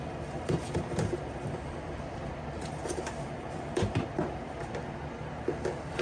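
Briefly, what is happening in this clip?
Masa dough being mixed and kneaded by hand: irregular soft knocks and taps.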